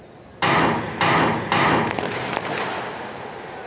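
The starting gun for a sprint hurdles race fires a little under half a second in. Its loud bang comes three times about half a second apart, followed by a few sharp clicks and a fading ring.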